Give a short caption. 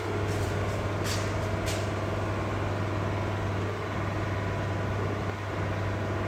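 Steady low hum of aquarium equipment such as air pumps and filters.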